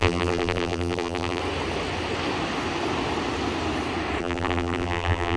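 Steady hiss of surf washing over a tidal flat, with wind rumbling on the microphone that gusts harder about five seconds in.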